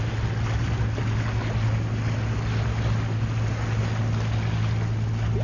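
Sailboat's engine running steadily while motor-sailing, a constant low drone, under the rush of water along the hull and wind buffeting the microphone.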